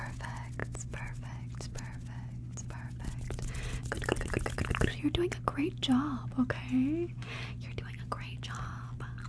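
Close-up ASMR whispering into a fluffy microphone, mixed with many small mouth clicks and hand sounds, with a short wavering hum about five and a half seconds in. A steady low electrical hum runs underneath.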